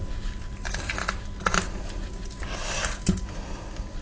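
Crinkling and crunching handling sounds while crumbled edible clay is being mixed: a few sharp clicks and a short rustle about three seconds in.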